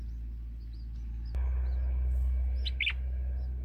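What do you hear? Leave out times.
Red-whiskered bulbuls at the nest chirping.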